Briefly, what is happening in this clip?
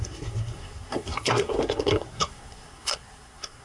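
Hands handling the white plastic base of a juicer.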